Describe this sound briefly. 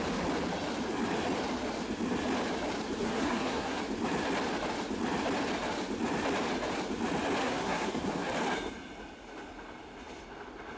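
Passenger trains passing close on the line.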